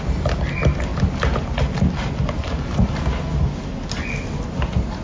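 Spatula stirring thick ganache in a glass mixing bowl, knocking and scraping against the glass in irregular light clicks, with a sharper knock near the end.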